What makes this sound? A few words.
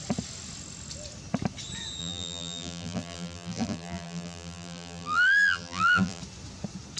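monkey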